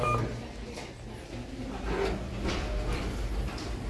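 Kone lift car's floor button beeping once, a short high beep as it is pressed to register the call, over a steady low hum inside the lift car.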